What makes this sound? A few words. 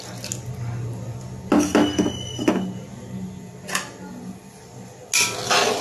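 spoon and pan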